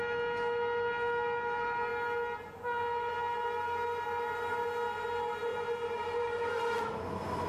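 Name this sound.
train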